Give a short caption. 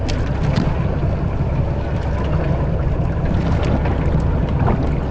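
Steady low hum of the boat's Yamaha outboard engines idling.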